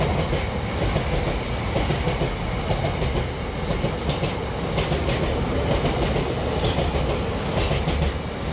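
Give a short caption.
Container freight train wagons rolling past: a loud, steady rumble of steel wheels on the rails with a repeated clickety-clack over the rail joints.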